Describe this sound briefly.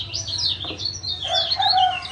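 Kecial kuning, a Lombok white-eye, giving sharp high 'ciak' calls over and over.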